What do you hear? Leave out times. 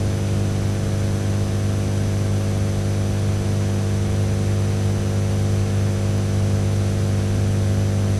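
Steady electrical hum with a faint hiss over it, unchanging throughout and with no other sound: the noise of the transfer of a silent film that has no soundtrack.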